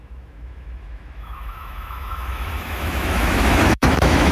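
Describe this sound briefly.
N700-series Shinkansen passing through the station at speed without stopping: a rushing noise that builds as the train approaches.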